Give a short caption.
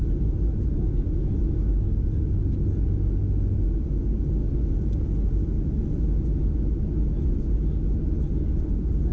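Steady low rumble of a Boeing 737-800 taxiing, heard from inside the passenger cabin.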